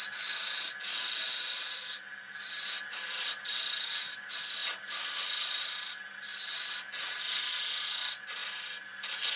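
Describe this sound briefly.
A steel turning tool cutting into a spinning areca-wood vase on an electric lathe: a rough scraping hiss that keeps breaking off for a moment and starting again as the tool lifts and returns, over the steady hum of the lathe motor.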